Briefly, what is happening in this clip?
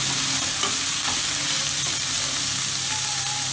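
Vegetables (shredded cabbage, carrots and capsicum) sizzling in hot oil in a metal kadai while a metal spatula stirs and tosses them, scraping and clicking against the pan.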